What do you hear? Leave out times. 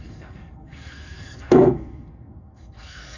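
Losi Micro-B micro RC buggy's electric motor and drivetrain whining in spurts as it is driven on and off the throttle, with sharp knocks as it hits and lands on the wooden deck and plywood ramps.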